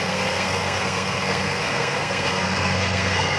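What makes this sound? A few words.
combine harvester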